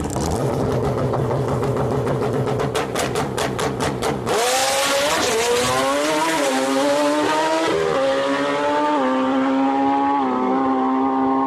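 Drag racing motorcycle's engine held at high revs on the starting line, with a rapid crackle just before launch. About four and a half seconds in it launches, and the engine note climbs and drops through several upshifts as the bike runs away down the strip.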